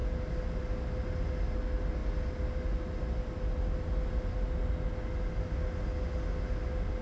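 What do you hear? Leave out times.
Twin turbofan engines of a jet airliner settling at ground idle just after an engine start, heard from inside the cockpit: a steady, even rumble with a constant whine held at one pitch.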